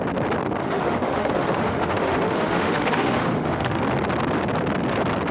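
Wind buffeting the microphone: a loud, unbroken rushing noise that swells with more hiss about three seconds in.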